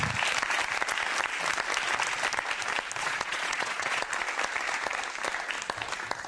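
A roomful of people applauding, many hands clapping at once, dying away near the end.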